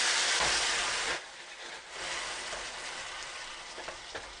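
Hot pasta water splashed into a hot stainless steel skillet of pasta, sizzling loudly; the pour stops about one and a half seconds in, leaving a quieter sizzle from the pan.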